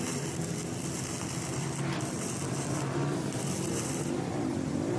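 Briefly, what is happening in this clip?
A machine running steadily under a constant hiss.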